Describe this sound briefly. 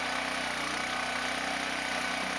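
Towable backhoe's small engine running steadily, its pitch stepping down and back up now and then as the hydraulics take load while the bucket is worked, with a few faint knocks.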